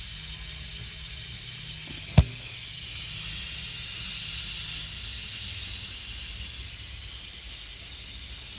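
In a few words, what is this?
compressed air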